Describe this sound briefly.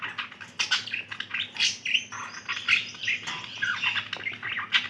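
Budgerigars chattering and warbling: a continuous busy run of chirps, twitters and short squawks.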